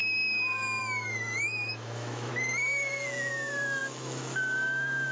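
A young girl screaming with delight in three long, high-pitched squeals that sag in pitch, over the steady low drone of a speedboat's engine.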